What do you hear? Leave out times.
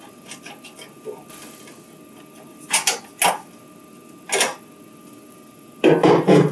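Sheet-metal controller board shield being worked off the back of a laser printer: light metallic clicks and taps against the chassis.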